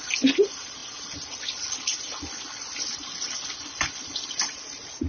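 Bathroom sink faucet running over fish in a plastic container as hands rinse them, a steady splashing hiss that cuts off near the end. A short vocal sound about half a second in, and a sharp click about four seconds in.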